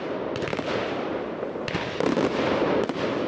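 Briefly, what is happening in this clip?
Aerial fireworks display.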